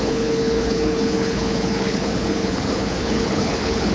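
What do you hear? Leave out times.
Paccar MX-13 12.9-litre inline-six diesel engine running at a steady speed, with a steady whine sounding over the engine's running.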